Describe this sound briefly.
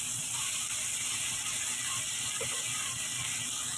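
Chopped onions sizzling in hot oil in a frying pan, with small scattered pops.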